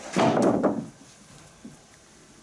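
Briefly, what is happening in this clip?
Sawn wooden boards being unloaded and laid onto a stack: a few light wooden knocks.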